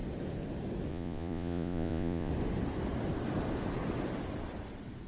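Ocean waves: a continuous rushing wash of surf that swells to a peak midway and eases off again near the end.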